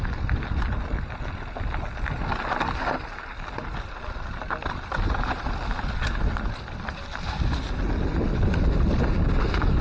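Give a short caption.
Mountain bike descending a rough dirt trail at speed: wind buffeting the microphone and tyres rumbling over the ground, with frequent rattles and clicks from the bike.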